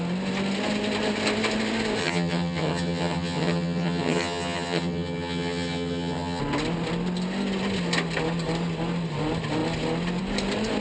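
Autocross race car engine heard from inside the cabin, at racing revs that climb and drop again and again as the driver accelerates and lifts, with the deepest drop just past the middle. A few sharp knocks come through on top.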